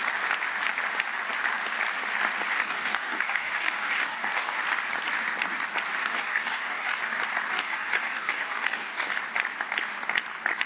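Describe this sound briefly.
A large audience applauding steadily.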